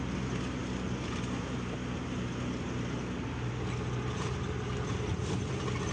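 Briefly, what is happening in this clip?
Heavy 12-wheel truck's diesel engine running steadily under way, with road noise.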